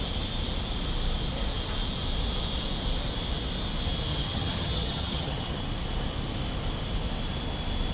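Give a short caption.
Cicadas shrilling.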